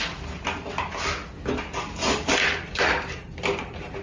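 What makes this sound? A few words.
utility knife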